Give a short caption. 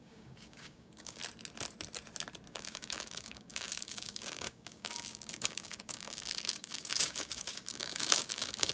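Yu-Gi-Oh! foil booster pack wrapper being torn open and crinkled by hand, crackling steadily.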